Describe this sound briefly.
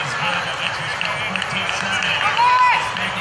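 Distant shouts and calls from rugby players and sideline spectators carrying across an open field, irregular and scattered.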